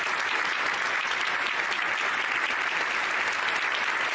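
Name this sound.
audience applause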